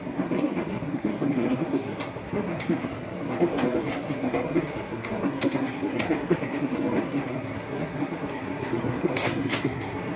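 Interior running noise of a 205 series electric commuter train's motor car with Toyo Denki IGBT VVVF traction equipment: a steady rumble of wheels on track with irregular clicks of the wheels passing rail joints, the sharpest click near the end.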